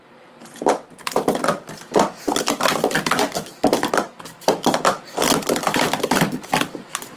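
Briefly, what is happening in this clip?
Hard plastic sport-stacking cups (WilliamPoly Pro Series 2 and Speed Stacks) clattering in rapid clicks and clacks on a stacking mat as they are stacked up into pyramids and swept back down.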